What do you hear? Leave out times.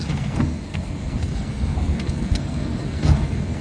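Ride-on scale freight cars rolling slowly on steel track: a steady low rumble from the wheels, with scattered metallic clicks and clanks.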